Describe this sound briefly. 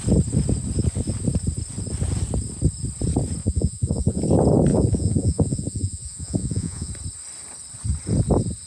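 Insects trilling steadily.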